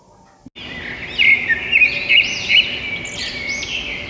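Birds chirping: repeated high, rising-and-falling calls over a steady high-pitched background. They start about a second in, after a moment of near silence.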